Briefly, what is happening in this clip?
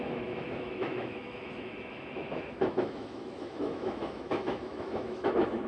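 Tokyu 3020 series electric train heard from inside the car while running: a steady rolling rumble that swells and falls.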